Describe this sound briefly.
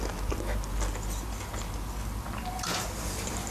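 Close-miked chewing and mouth sounds of someone eating a sushi roll, with many small wet clicks scattered throughout.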